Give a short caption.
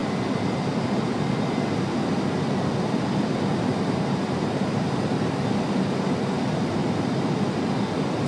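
Steady rushing cabin noise on the flight deck of an Airbus A321 in flight, with a faint high steady whine above it.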